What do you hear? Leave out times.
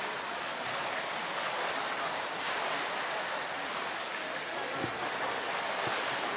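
Steady rushing and churning of water pouring into a polar bear's pool.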